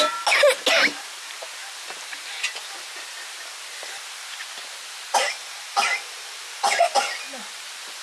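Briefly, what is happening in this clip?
A person coughing in short, sharp bouts.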